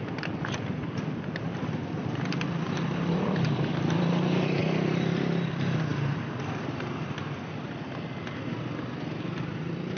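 Street traffic: a motor vehicle's engine hum swells and passes, loudest about four to six seconds in, over steady road noise, with scattered light clicks.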